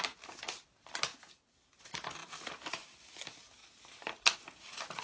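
Packaging crinkling and rustling unevenly as hands handle and open the wrapper of a fabric pre-cut, with a sharper crackle about four and a half seconds in.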